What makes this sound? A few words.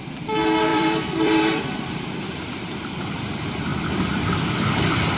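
train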